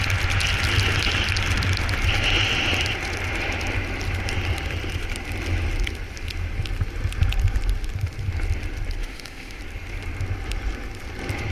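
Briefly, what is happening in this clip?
Snowboard sliding and carving down packed snow.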